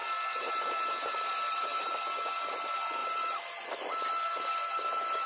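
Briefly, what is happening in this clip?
Random orbital sander running against wooden table parts with a steady whine and hiss.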